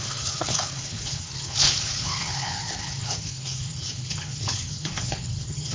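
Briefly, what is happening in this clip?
A long oil-palm harvesting pole working in the palm's crown: scattered sharp clicks and taps of the blade and pole against the fronds.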